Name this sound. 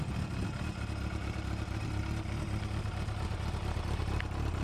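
motorcycle engine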